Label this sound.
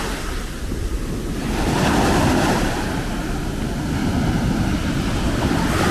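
ocean waves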